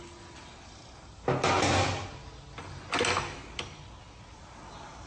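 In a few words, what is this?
mallet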